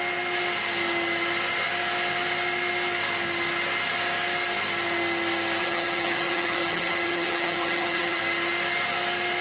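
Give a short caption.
Vacuum cleaner motor running steadily, starting abruptly, with a strong hum that wavers slightly in pitch and a higher whine above it.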